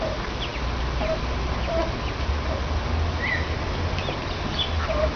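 Indian Runner ducks giving short, soft low calls about once a second, with faint high chirps scattered between, over a steady low rumble.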